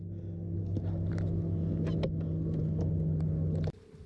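Boat motor running steadily as a loud low hum, with a few sharp clicks on top; the hum cuts off suddenly near the end.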